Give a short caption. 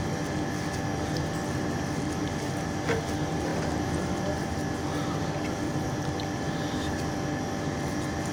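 A steady machine hum with several fixed tones, like a fan or other running appliance, under hands rubbing and kneading warm crumbly chhena against a ceramic plate.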